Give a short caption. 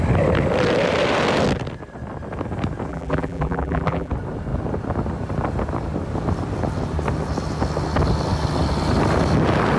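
Mercedes-Benz Atron diesel truck running alongside at highway speed, with wind and tyre rush on the microphone.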